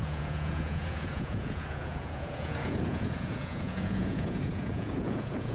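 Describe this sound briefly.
Steady low hum of idling engines over traffic noise, with no crossing bell ringing.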